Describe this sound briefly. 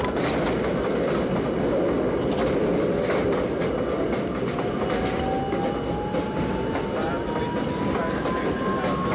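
R32 subway train pulling out and accelerating, its motor whine rising in pitch.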